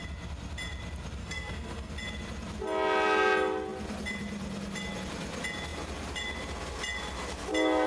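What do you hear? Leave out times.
Diesel freight locomotive running with a steady, deep throbbing rumble as it nears and passes, sounding its multi-note air horn.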